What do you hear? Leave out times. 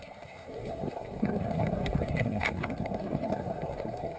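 Underwater sound through a dive camera's housing.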